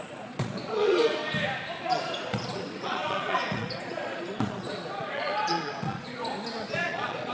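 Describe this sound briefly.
Volleyball being hit in an echoing gym hall: several sharp slaps of hand on ball, spread across the rally, over a steady mix of shouting players and spectator chatter.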